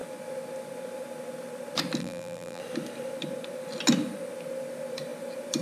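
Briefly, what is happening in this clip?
Router bit change on a CNC: metal wrenches clicking and knocking against the router's collet nut, in scattered taps with a few louder knocks, over a steady hum.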